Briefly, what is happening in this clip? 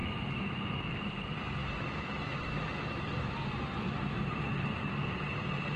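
Squid simmering in dark adobo sauce in a pan, a steady bubbling noise with a faint steady high-pitched tone over it.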